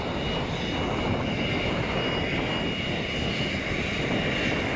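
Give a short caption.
Cessna business jet's turbofan engines running as it taxis: a steady high whine over a dense rushing hiss, with wind on the microphone.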